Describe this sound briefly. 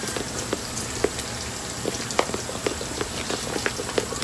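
Food frying in a pan: scattered, irregular crackles and pops over a faint steady sizzle.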